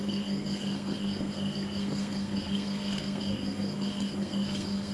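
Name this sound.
cricket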